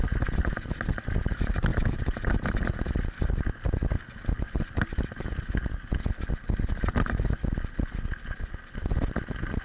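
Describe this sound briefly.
Mountain bike riding over a loose gravel road: tyres crunching and the bike and camera rattling constantly over the stones, with wind buffeting the microphone.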